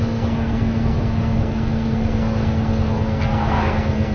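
Alexander Dennis Enviro400MMC double-decker bus driving, heard from inside the passenger saloon: a steady engine and drivetrain hum with low road rumble.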